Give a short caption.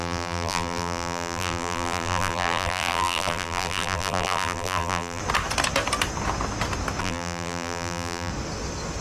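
Kitchen handling sounds.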